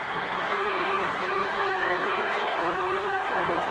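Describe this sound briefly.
Crowd noise in a school gymnasium during a basketball game: many voices shouting and chattering, with a basketball bouncing on the court.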